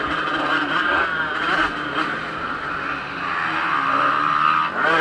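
Yamaha YZ125 two-stroke motocross engine revving under race throttle, its pitch rising and falling with the throttle. It eases off through the middle, then drops sharply and climbs back near the end.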